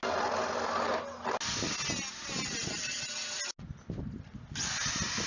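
Power tools heard in short, abruptly cut segments: a drill press boring through a thin wooden panel, then an angle grinder fitted with a sanding disc whining as it grinds down a wooden dulcimer top to shape it.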